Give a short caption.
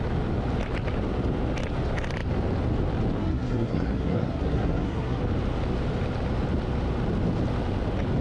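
Wind buffeting the microphone with road and engine noise while riding a scooter.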